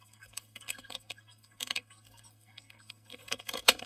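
Plastic makeup compacts clicking and clacking against each other and against a clear acrylic organizer as they are stacked into it. The taps come in small clusters, with the loudest clack near the end, over a low steady hum.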